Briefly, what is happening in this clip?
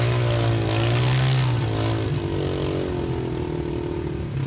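ATV (four-wheeler) engine running hard under load as the quad churns stuck in deep mud, its tyres spinning.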